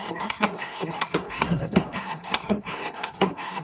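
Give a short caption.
Steady, rapid metallic clicking and clatter from a hand-operated rope-cutting test rig, its weighted carriage drawing a CPM 15V laminated knife blade through rope stroke after stroke.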